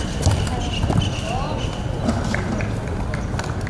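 A football kicked once, a sharp thump about half a second in, with lighter knocks of the ball after it, among children's voices calling out during play.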